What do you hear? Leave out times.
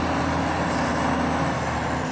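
The diesel engine of a snow-clearing motor grader runs steadily as it works snow.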